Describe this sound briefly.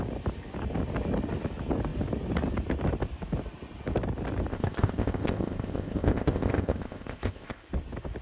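Passenger train running at speed, heard from an open coach doorway: wheels rumbling and clattering on the rails, with wind buffeting the microphone.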